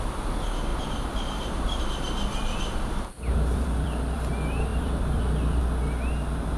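Outdoor rural ambience: a steady background hiss with faint repeated high chirps of birds or insects. After a cut about a third of the way in, short rising chirps of birds continue over a steady low rumble.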